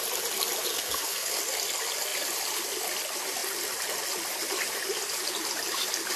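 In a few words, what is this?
stream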